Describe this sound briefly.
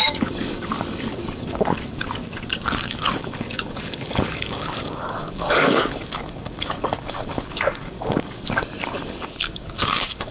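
Close-miked chewing of a hand-eaten mouthful of rice and fried side dishes: a steady run of small wet mouth clicks and crunchy bites, with about five louder short mouth sounds spread through.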